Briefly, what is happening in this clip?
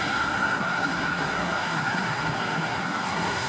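Melbourne trams running on street track: a continuous rumble of wheels on rail.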